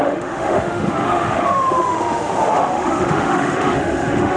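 A wailing siren, one tone sliding slowly down in pitch, sweeping back up about halfway through and starting to fall again near the end, over the steady noise of a Black Hawk-type military helicopter flying by.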